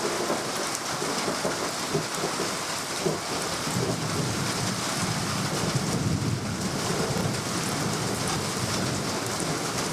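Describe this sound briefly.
Heavy thunderstorm: steady rain with long, rolling rumbles of thunder that swell and fade.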